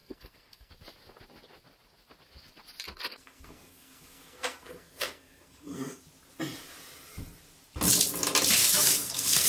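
Water poured from a plastic bucket into an empty bathtub, starting suddenly near the end and splashing steadily onto the tub floor. Before it, soft thumps and a few knocks as the bucket is carried and set on the tub rim.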